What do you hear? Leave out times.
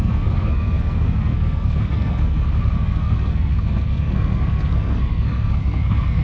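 A big adventure motorcycle riding at a steady pace, its engine droning under heavy wind rumble on the camera microphone, with a faint steady whine above.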